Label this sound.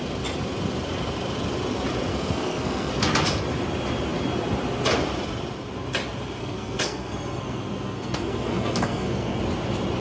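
factory machinery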